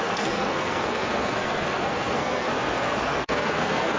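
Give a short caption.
Fast-flowing floodwater rushing in a swollen river.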